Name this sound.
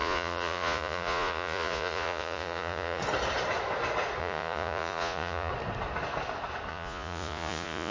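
train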